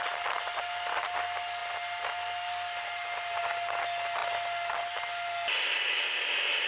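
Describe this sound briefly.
Paint spray gun hissing in several cut-together stretches of steady air and paint spray. In one stretch a steady whine and scattered clicks run under the hiss.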